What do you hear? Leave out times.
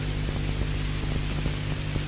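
Steady electrical hum with hiss over it, unchanging throughout, from the recording's own noise; the soundtrack holds no other sound.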